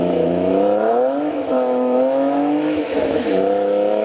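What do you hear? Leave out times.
BMW E36 3 Series rally car's engine run hard: held at high revs for stretches, with the pitch dropping and climbing again through gear changes and lifts. Several passes are cut together.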